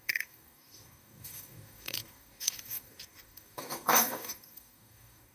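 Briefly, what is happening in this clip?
Scattered clicks and scrapes from handling a cast-aluminium VW rear-axle strut mount and metal tools on a bench.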